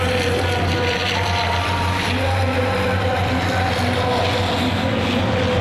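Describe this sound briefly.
Several racing trucks' turbodiesel engines running hard at race speed as they pass in a close pack.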